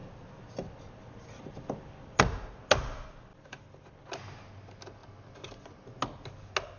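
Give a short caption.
Sharp plastic clicks and taps as a 2012 Jeep Wrangler rear door trim panel and its armrest trim piece are pressed and snapped into place by hand.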